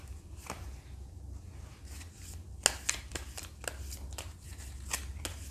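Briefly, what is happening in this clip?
Tarot cards being handled: a string of irregular sharp snaps and taps as cards are shuffled and laid down, over a low steady hum.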